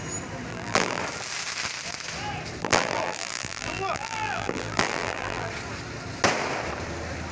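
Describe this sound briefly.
Firecrackers going off one at a time.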